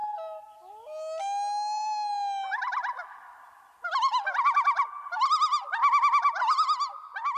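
Common loon calling. It opens with a long wailing note that slides up and holds, then a second held note. From about two and a half seconds in it gives a fast wavering tremolo call several times over.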